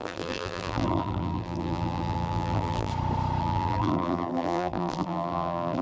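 2016 Ford Focus RS's 2.3-litre turbocharged four-cylinder engine, heard at the exhaust, idling steadily with a high whine over it, then revved twice, the revs rising and falling about four seconds in and rising again near the end. A few clicks come before the engine note in the first second.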